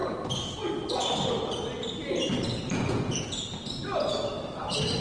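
Basketball practice on a hardwood gym floor: a ball bouncing several times, short high-pitched sneaker squeaks, and players' voices calling out in the background.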